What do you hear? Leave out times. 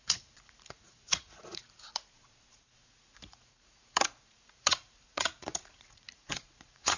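Dark slime with red beads mixed through it being handled.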